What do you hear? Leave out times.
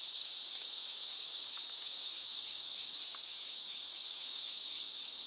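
Cicadas in a loud, steady chorus: a continuous high, hissing drone.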